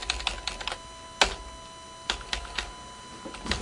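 Computer keyboard keystrokes: a quick run of key taps in the first second, then single taps spaced out, one of them louder about one and a half seconds in.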